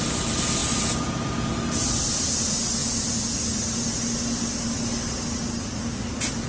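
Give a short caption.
Gravity-feed paint spray gun hissing as it sprays, the hiss cutting out briefly about a dozen times as the trigger is released between passes, over a steady low hum.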